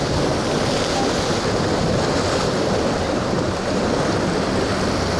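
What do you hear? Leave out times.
Wind buffeting the microphone over surf and a boat's engine running.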